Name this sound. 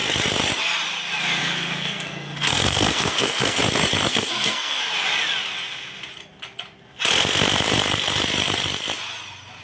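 demolition hammer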